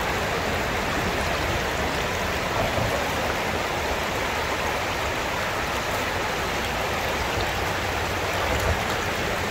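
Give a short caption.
Shallow river water flowing steadily over rocks and stones.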